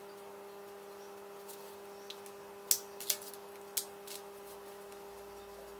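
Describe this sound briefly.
Small sharp clicks and taps from felt-tip markers being handled, their caps pulled off and snapped on and the pens set down.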